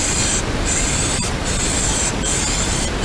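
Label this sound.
spray can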